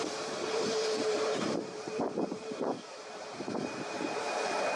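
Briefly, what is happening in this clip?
Boeing 737 MAX 8's CFM LEAP-1B turbofan engines running: a roar of jet noise with a steady low hum and a thin higher whine, broken off and resumed several times by abrupt cuts.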